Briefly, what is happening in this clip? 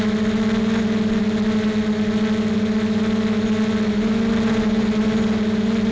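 Small radio-controlled aircraft's motor and propeller, recorded from on board.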